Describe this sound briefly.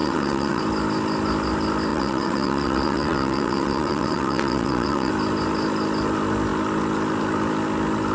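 Steady mechanical hum of an aquarium pump or filter, with a rapid high-pitched pulsing that drops out and returns several times.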